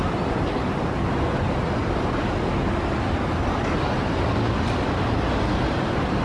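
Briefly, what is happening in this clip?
Steady low rumble of distant urban road traffic, an even hum with no single vehicle standing out.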